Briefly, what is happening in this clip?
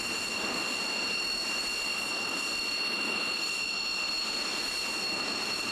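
Jet engine idling on a carrier flight deck: a steady high whine over a rushing hiss.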